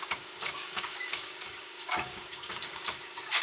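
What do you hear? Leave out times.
Hand tools clinking and knocking on metal in scattered bursts while the MerCruiser 120 engine is unbolted in the boat's engine bay, over a steady hum.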